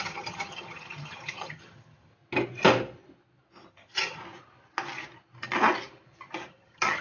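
Water poured into a hot metal kadhai of fried chickpeas and onions, hissing as it hits the pan. From about two and a half seconds in, a metal spatula clatters against the kadhai six or seven times, the loudest near the start of the clatters.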